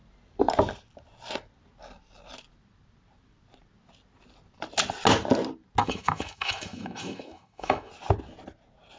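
Rigid cardboard product box being handled and opened: scattered rustles, scrapes and knocks of the lid and packaging, the loudest a sharp one about five seconds in.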